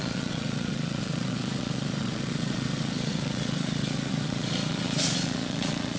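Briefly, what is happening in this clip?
Outdoor ambience with a run of short high chirps over a low rumble.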